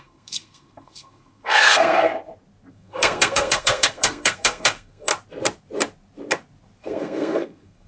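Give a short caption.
Small magnetic balls clicking sharply as they snap onto one another, often in quick runs of clicks. A few short rasping rushes come as rows of balls slide and roll against each other.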